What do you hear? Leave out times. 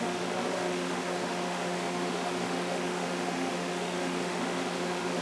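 Steady mechanical hum with a few constant low tones over an even hiss, unchanging throughout.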